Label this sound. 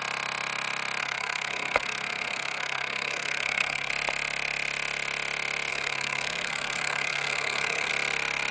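steam engine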